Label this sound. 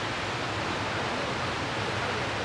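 human breath sound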